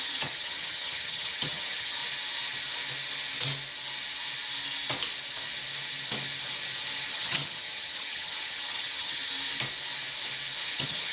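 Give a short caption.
Lego Technic mechanical loom running under its electric motor: a steady whir of motor and gears.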